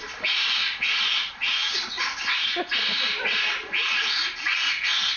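Male spotted bowerbird giving harsh, rasping screams in courtship, about two a second, each under half a second long, played back from field video over a lecture-hall sound system.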